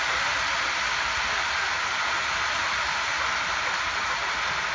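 Steady hissing of sliced eggplant frying in oil in a wok over an LPG gas burner.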